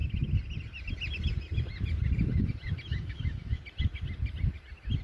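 A flock of birds calling, with many short, rapidly repeated calls overlapping. A low rumble sits underneath.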